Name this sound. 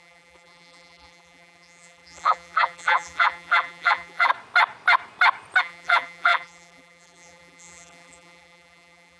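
turkey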